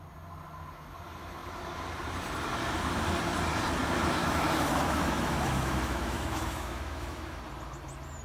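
CrossCountry Voyager diesel multiple unit passing at speed: the rush of the train builds to a peak about halfway through, then fades as it goes away. A bird chirps a few times near the end.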